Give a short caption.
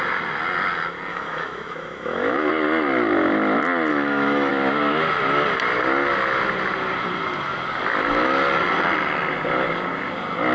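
Honda CRF250 single-cylinder four-stroke motocross engine heard from a camera on the bike, revving hard and falling back again and again as the throttle is worked over the track.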